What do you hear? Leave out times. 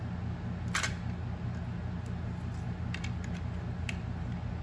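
Light, sharp plastic clicks and taps from handling a small Logitech wireless mouse, a handful of them spread out.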